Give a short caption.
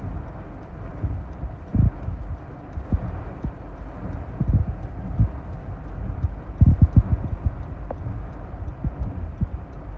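Torrential rain and strong wind beating on a car, heard from inside the cabin: a steady rush broken by irregular heavy thumps.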